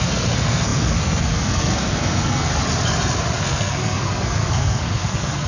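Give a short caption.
Steady road traffic noise: a continuous low rumble with an even hiss above it.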